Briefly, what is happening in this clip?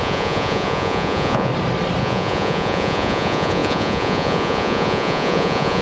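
Steady noise of heavy machinery working a granite quarry, a dense din with a low hum running through it.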